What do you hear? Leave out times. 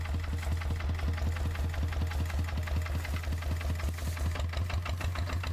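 Kubota two-wheel walking tractor's single-cylinder diesel engine running under load, hauling a loaded trailer, with rapid, even firing beats.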